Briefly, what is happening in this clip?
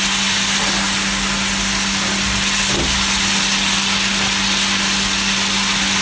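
Onion-and-tomato masala with a splash of hot water sizzling steadily in a frying pan over a gas burner turned up high, while a wooden spatula stirs it, with a few light knocks against the pan.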